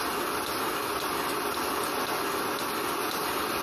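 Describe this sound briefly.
1951 Coleman M1950 gasoline pressure stove burning with a steady hiss from its burner while its tank is hand-pumped.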